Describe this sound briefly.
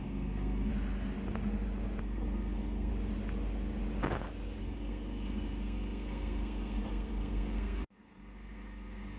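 A steady low mechanical hum.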